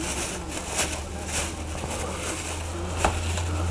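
Plastic shopping bag rustling and crinkling as hands handle it, with a few sharper crackles, over a steady low hum.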